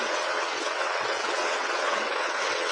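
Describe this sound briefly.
A steady, dense roar of noise, mostly in the upper range, with faint irregular low thuds underneath.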